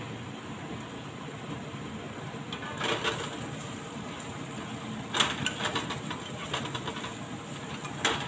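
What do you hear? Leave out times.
Sliced onions and ginger frying in a nonstick wok under a steady background hiss.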